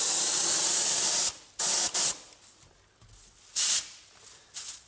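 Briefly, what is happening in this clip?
Gravity-feed paint spray gun spraying primer.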